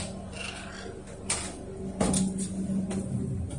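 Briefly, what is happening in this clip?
Inside a Metro suburban electric train carriage: a steady low hum, broken by scattered sharp clicks and knocks.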